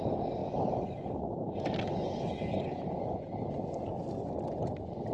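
Wind buffeting the microphone over choppy water lapping at a kayak hull: a steady low rumble, with a few faint clicks about one and a half seconds in.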